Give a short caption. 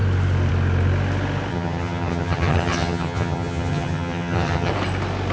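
Doosan DX55W wheeled excavator's diesel engine running steadily.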